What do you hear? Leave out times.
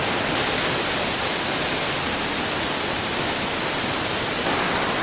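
Sgwd Clun-gwyn waterfall on the Afon Mellte.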